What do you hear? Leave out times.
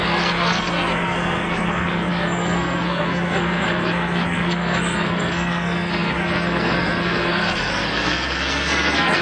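Sawmill machinery running steadily: a constant low hum over a noisy mechanical din.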